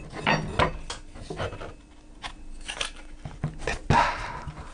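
Airsoft rifle upper and lower receivers being handled and fitted together: a series of sharp clicks and knocks as the parts are lined up and pushed into place, with a short scraping sound about four seconds in.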